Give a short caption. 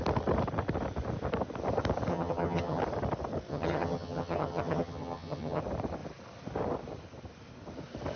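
Wind buffeting the microphone of a rider on a moving Honda SH125 scooter, over road and traffic noise.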